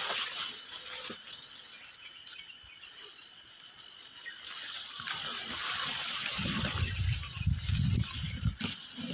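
Outdoor field ambience: a steady high hiss, with wind buffeting the microphone in irregular gusts from about six and a half seconds in and a single sharp click near the end.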